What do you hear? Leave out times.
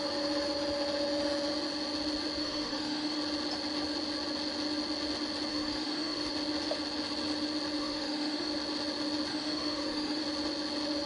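Mini milling machine's brushless servo spindle motor running steadily, a constant hum with a thin high whine above it.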